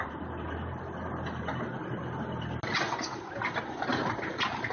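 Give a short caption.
Concrete mixer-pump machine running with a steady low hum and scattered knocks and clatter.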